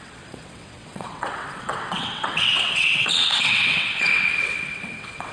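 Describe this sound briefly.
Table tennis ball making scattered sharp clicks and taps.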